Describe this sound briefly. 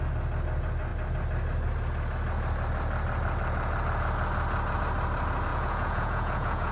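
A 2007 International DuraStar 4300's 7.6-litre DT466 diesel engine idling steadily, heard from inside the cab.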